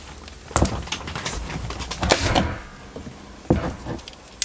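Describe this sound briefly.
Irregular clicks, taps and knocks, some in quick clusters, of hands working a gray conduit fitting, its metal hardware and stiff feeder wires against a wooden wall board.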